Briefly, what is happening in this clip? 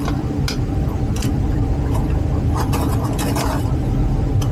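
Baby chicks moving about in a plastic brooder tote: faint, irregular taps and clicks, with two short scratchy rustles, over a steady low hum.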